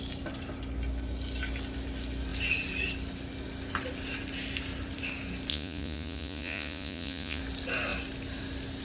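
Thick smoked steaks searing in a hot cast-iron skillet: fat sizzling with fine crackling pops, starting at once as the first steak is laid in the pan.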